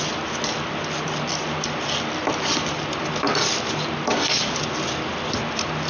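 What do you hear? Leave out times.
Close handling sounds of fresh evergreen sprigs being pressed and wired onto a wreath: soft rustling of needles and stems with scattered sharp clicks and snaps.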